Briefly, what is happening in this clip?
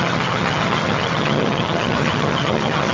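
Vintage bus engine running steadily under load as the bus crawls uphill in slow traffic, a constant low hum with a rushing noise over it, heard from the open top deck.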